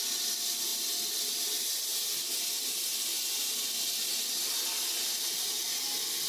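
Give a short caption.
Dr Bender high-frequency electric diamond-blade saw cutting into heavily reinforced concrete: a steady, loud, high-pitched grinding that runs without a break. Sparks show the blade cutting through the steel reinforcement.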